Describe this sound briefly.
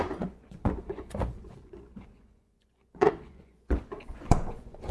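A kitchen refrigerator being opened and rummaged in: door and drawer clunks, with items rustling and clattering in several separate bouts.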